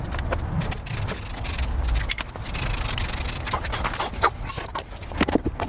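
Aerosol can of Rust-Oleum rust-converting spray paint hissing in spurts, strongest about two and a half seconds in. This is followed by a run of light clicks and taps as the wet-painted metal parts are handled on the paper.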